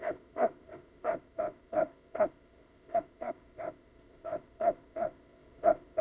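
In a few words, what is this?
dog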